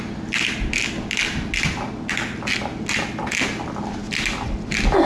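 Kroger Private Selection Steakhouse Grinder, a bottle-top seasoning grinder, twisted over and over, each turn a short gritty crunch as peppercorns, garlic and salt are ground, about two to three turns a second.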